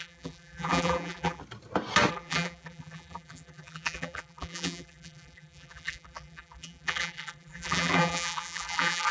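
A trading card and hands handling a row of standing cards: a few sharp taps and clacks, loudest about two seconds in and again near the end, with a quieter stretch of faint ticks in the middle.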